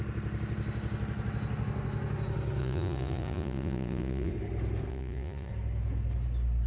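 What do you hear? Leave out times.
A vehicle engine running under way.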